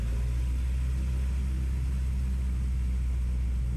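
Cessna light aircraft's engine and propeller heard from inside the cabin: a loud, steady low drone as the plane rolls along the runway after landing.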